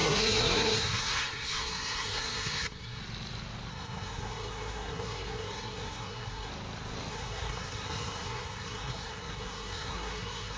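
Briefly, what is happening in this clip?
Quad bike (ATV) engine running while riding a dirt track.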